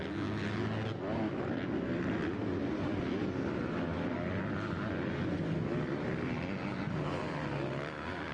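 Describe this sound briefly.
Motocross bike engines revving hard, rising and falling in pitch as the bikes accelerate and shift on a dirt track.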